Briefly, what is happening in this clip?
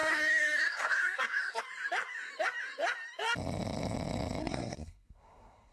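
A person laughing, first a wavering drawn-out laugh.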